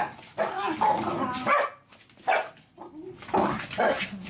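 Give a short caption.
Dogs barking in rough play: a Jack Russell terrier and two bull-breed pups.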